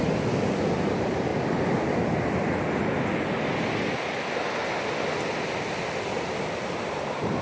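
Ocean surf rushing on a beach: a steady wash of noise that eases a little about halfway through and swells again near the end.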